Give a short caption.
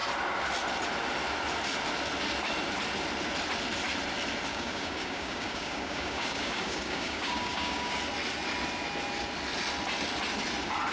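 Passenger trains hauled by electric locomotives rolling through station trackwork, their wheels clicking over rail joints and points in an irregular run of clatter over a steady rumble.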